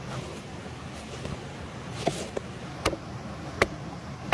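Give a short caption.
A cleaver chopping raw chicken on a wooden board.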